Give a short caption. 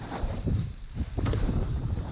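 Wind buffeting an action camera's microphone over the rumble and rattle of a mountain bike riding fast down a rough, muddy dirt trail, with many small knocks from the bike over bumps.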